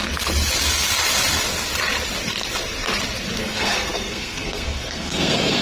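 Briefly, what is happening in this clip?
A metal spatula stirring thick stew in an aluminium pot, scraping along the pot and knocking against its rim.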